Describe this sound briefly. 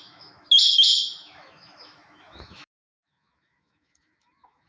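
Rain quail (chinga) calling.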